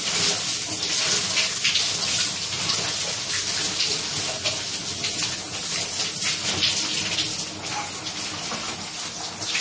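Overhead shower running steadily, its spray splashing onto a person's body and into the tub below, with irregular splatters as water runs off him.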